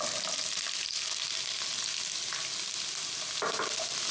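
Chopped red onions sizzling and crackling in hot sesame oil in a pan, a steady high hiss dotted with small pops, with a spatula stirring them briefly near the end.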